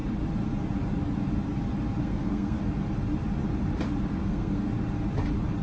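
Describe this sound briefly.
Cabin noise of a Boeing 777-300 taxiing: the twin turbofans' steady drone at low taxi power, heard from inside the fuselage.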